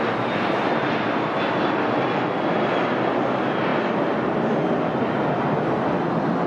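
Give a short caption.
Twin Pratt & Whitney Canada PW306D1 turbofans of a Cessna 680A Citation Latitude at climb power just after takeoff: a steady, loud rushing jet noise with a thin high whine that slowly falls in pitch as the jet climbs away.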